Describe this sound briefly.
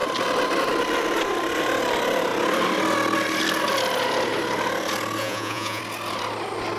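Traxxas Slash 4x4 RC short-course truck's electric motor and drivetrain whining under throttle as it churns through snow, the pitch wavering up and down with the throttle.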